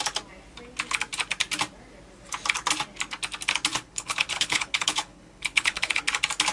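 Typing on a retro typewriter-style wireless mechanical keyboard with round keycaps: fast runs of key clicks, about four bursts with short pauses between them.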